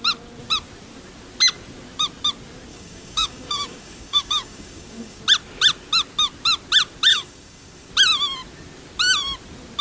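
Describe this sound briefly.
Hand-blown predator whistle squealing in quick bursts of short, high-pitched cries, some bending downward, imitating a distressed animal to draw in a fox.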